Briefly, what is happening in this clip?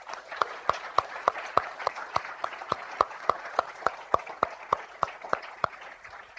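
Congregation applauding.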